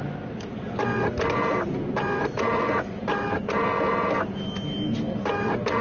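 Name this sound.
printer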